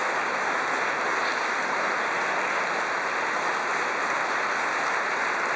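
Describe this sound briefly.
Audience applauding steadily, a long unbroken stretch of clapping.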